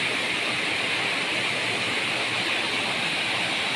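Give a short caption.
Mountain stream rushing over boulders in small white-water cascades: a steady, even rush of water with no breaks.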